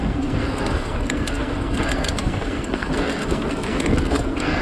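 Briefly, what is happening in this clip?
Mountain bike riding fast down dirt singletrack: tyres rolling over dirt and roots, with the bike clattering and ticking over bumps and a steady low buzz that breaks off now and then.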